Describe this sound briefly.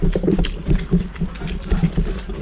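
Close-up eating sounds of people eating fish head curry and rice with their hands: wet chewing, lip-smacking and sucking on fish heads, with fingers squelching rice and curry on steel plates. The sounds come as many short, irregular clicks and smacks.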